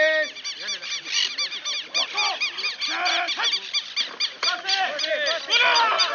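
Birds calling: a rapid, continuous run of short, high, repeated calls. A brief held, pitched sound comes at the very start.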